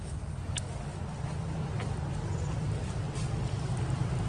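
Low steady rumble of a running engine that grows a little louder after a second or so, with two faint sharp clicks.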